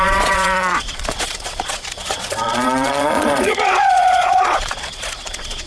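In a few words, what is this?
cow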